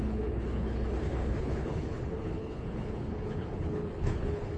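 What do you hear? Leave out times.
DAF DB250LF double-decker bus heard from the lower saloon while moving: a steady driveline whine over engine and road rumble, with body rattles and a couple of sharp knocks. Late on the whine falls away and the noise drops as the bus slows.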